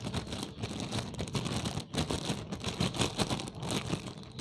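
Clear plastic bag crinkling and rustling steadily as hands squeeze and knead it to mix the liquid inside.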